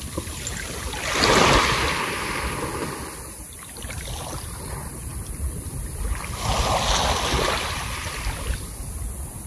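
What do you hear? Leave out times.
Sea waves washing onto the shore.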